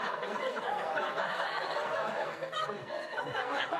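Laughter that keeps going without a break, right after a joke.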